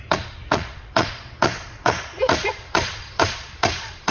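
Steady hammering, about two blows a second: a heavy improvised striker, used in place of a hammer, driving a nail into a wooden trellis brace.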